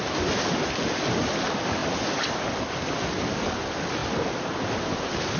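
Wind buffeting the microphone over the steady wash of small sea waves on the shore, with one short click about two seconds in.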